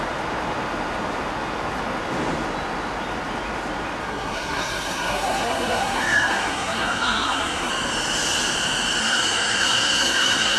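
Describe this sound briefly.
E233-6000 series electric train pulling away, its Mitsubishi IGBT-VVVF inverter whining over the running rumble.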